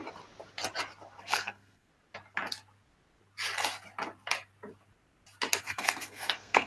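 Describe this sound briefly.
Paper coffee filter crinkling and rustling in short, irregular bursts as it is handled, folded and cut with scissors to make a face mask.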